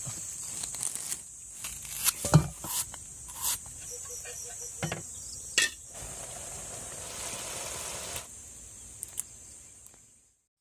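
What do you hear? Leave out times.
Insects trilling at a steady high pitch.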